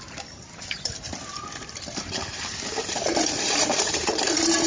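Broom bristles scrubbing a wet tiled floor in quick strokes, the scrubbing growing louder. From about two-thirds of the way in, a steady drawn-out drone joins it.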